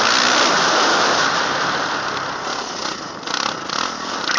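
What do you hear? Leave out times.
Yamaha motocross bike's engine revving and pulling through the gears under hard riding, its pitch rising and falling with the throttle.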